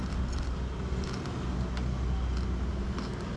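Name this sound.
vehicle engine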